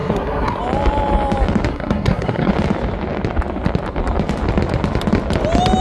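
Fireworks display going off in a continuous rapid crackle of many small bangs, with no pause.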